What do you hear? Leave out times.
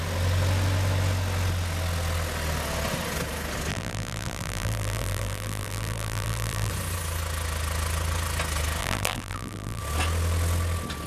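Diesel engines of telehandlers working with a bale grab, their low rumble rising and falling with throttle and load.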